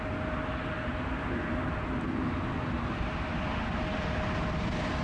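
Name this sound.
jet engine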